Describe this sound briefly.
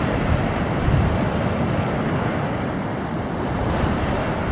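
Sea surf breaking and washing over a pebble beach.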